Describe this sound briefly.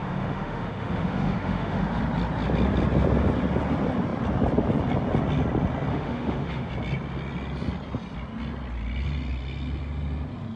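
Heavy diesel dump truck running.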